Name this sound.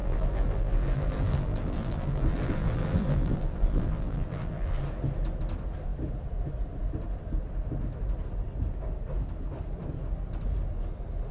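subway train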